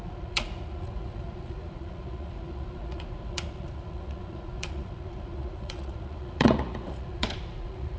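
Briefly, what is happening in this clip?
A steady low machinery hum with a constant pitched drone runs throughout.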